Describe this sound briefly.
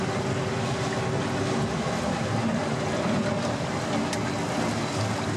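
Vaporetto water bus under way: its engine drones steadily beneath a constant wash of water noise.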